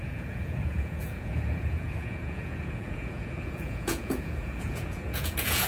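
Rajdhani Express running, heard from on board: a steady low rumble under a steady high hum. A short knock comes a little over four seconds in, and a louder rattle about five and a half seconds in.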